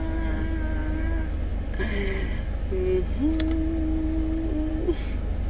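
A woman's voice holding long sung notes: one long held note, two short ones, then another long note that slides up into pitch.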